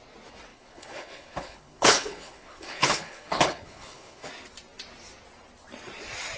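Sharp knocks and clatters of metal equipment being handled as a drum-type drain-cleaning machine is carried in and set down, with one loud knock about one and a half seconds in and two more about a second later.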